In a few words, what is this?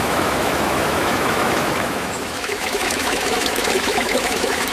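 stream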